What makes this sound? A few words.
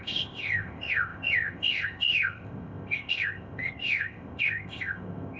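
parrot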